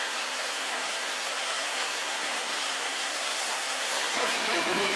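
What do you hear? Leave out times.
Steady rain of a thunderstorm.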